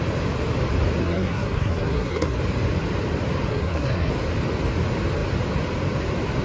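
River rapids rushing: a steady, even roar of fast water over rocks.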